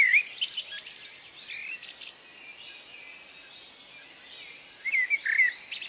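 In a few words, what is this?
bird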